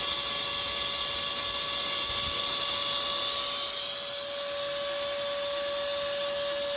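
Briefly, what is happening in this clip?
Moore jig grinder's air-driven grinding head whining steadily at high speed while its wheel grinds a 440C steel ball spun on an air-bearing spindle.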